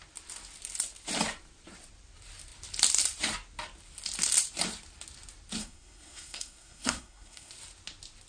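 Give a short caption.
Hands squeezing and pressing a soft slime made from PVA craft glue and foaming hand soap, giving irregular sharp squishy pops and clicks.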